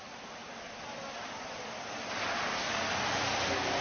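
Rain falling, a steady hiss that swells louder a little past halfway and stays loud, with a low rumble coming in under it. A brief high beep sounds right at the start.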